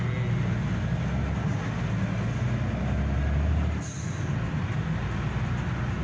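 Steady engine drone and road noise of a city bus heard from inside the cabin while it drives, with a brief hiss about three and a half seconds in.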